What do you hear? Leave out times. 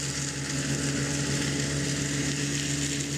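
Hazelnut harvesting machinery running steadily: a constant engine hum under a broad rushing noise.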